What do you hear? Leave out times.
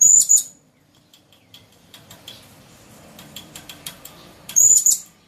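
Blue-crowned hanging parrot (serindit) calling.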